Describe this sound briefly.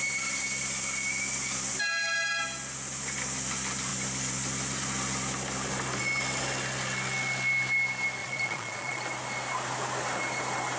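Miniature ride-on train's locomotive running steadily as it hauls its passenger cars past.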